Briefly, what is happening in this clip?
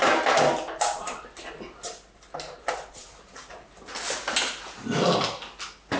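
Sheet-metal dust-extraction pipe being handled and fitted together.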